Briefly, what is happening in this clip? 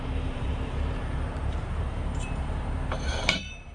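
Heavy truck diesel engine idling with an even low rumble, under two spells of light metallic clinks and rattles from rigging the tow at the front of a box truck.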